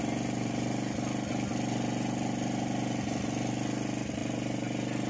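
An engine on the fishing boat running steadily, a low even hum with a fast regular firing beat.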